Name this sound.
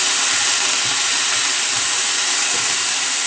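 frying food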